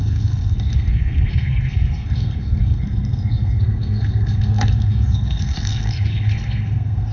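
Woodland ambience: a steady low rumble with birds chirping faintly in the background, and a single sharp click about five seconds in.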